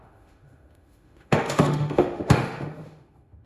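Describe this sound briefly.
A two-jaw gear puller is being screwed in to draw the flywheel off a smart bike trainer's shaft, with a long run of quick metallic clicks.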